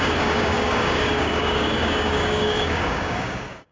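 City street traffic: a steady rush of passing cars and buses, fading out and cutting off near the end.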